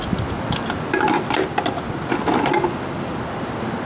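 Light clicks and clatters of hard plastic toys being rummaged in a plastic bucket, in two short clusters about a second in and again near the end, the sharpest click around the middle, over a steady background hiss.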